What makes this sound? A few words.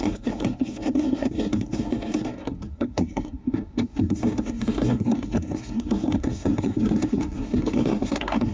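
screwdriver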